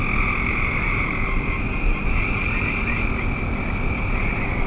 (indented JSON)
{
  "title": "Freedom, MD, USA - The Sunken Hum Broadcast 150 - Watching Lightning Bugs and Listening to Crickets - 30 May 2013",
  "date": "2013-05-29 22:00:00",
  "description": "The sounds on the backproch of my brother's house in Maryland.",
  "latitude": "39.38",
  "longitude": "-76.93",
  "altitude": "146",
  "timezone": "America/New_York"
}